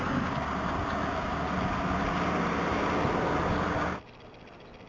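A vehicle engine running nearby, picked up by an outdoor security camera's built-in microphone as a steady rumble with street noise. About four seconds in it cuts off abruptly to a much quieter outdoor background.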